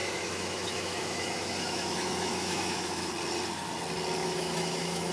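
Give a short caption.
Challenger MT765 tracked tractor's diesel engine running steadily under load while pulling a Väderstad Rapid 600 seed drill.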